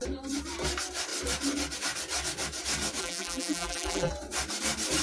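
Potato being grated on a stainless steel box grater: quick, even rasping strokes as it is rubbed up and down the blades, a little louder just past four seconds.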